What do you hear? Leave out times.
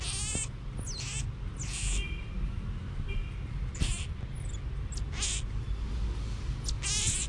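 A pygmy marmoset giving a long series of short, high-pitched, warbling trill calls, close to the microphone. Under the calls is a low rumble of fur and hands brushing against the microphone.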